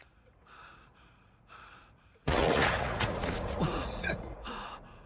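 A single loud gunshot about two seconds in, echoing and dying away over about two seconds, after a stretch of faint small sounds.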